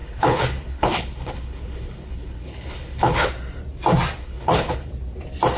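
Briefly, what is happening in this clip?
Kitchen knife cutting meat into small pieces on a wooden cutting board.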